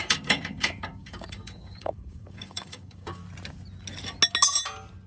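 Rapid metallic clicks and clinks of steel tools and jack gear being worked under a car's rear wheel arch, with a quick burst of ringing clinks about four and a half seconds in.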